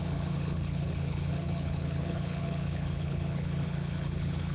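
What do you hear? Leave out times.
Cub Cadet garden tractor's engine running steadily under load, driving a front-mounted snow thrower as it blows snow. It grows gradually fainter as the tractor moves away.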